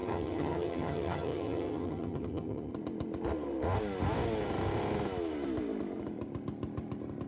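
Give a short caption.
Freshly started Craftsman two-stroke chainsaw idling, revved up and down briefly a few times.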